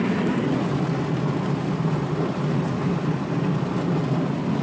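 Steady engine and road noise inside a car's cabin at highway cruising speed, holding an even level with no revving.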